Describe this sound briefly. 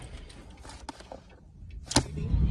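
Sounds inside a car: a few sharp clicks and knocks.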